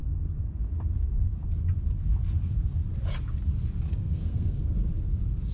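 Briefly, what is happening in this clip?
Steady low rumble of a Honda Ridgeline pickup driving over snow on lake ice, heard from inside the cab: engine and winter tyres on the snow.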